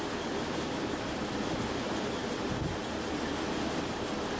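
Riding lawn mower engine running steadily under load of its own idle, a loud, even mechanical noise.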